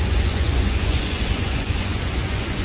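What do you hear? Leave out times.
Heavy rain falling on a wet asphalt road, a steady hiss of drops striking the puddled surface over a low rumble.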